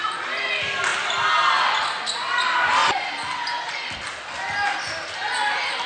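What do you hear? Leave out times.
Basketball game sound in a school gym: a ball bouncing on the hardwood court and shoe and play knocks under continuous crowd and player voices and shouts.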